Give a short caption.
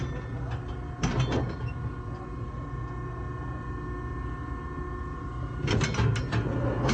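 Steel bucking chute rattling and clanging as the bull inside shifts against the bars. The knocks come in quick clusters.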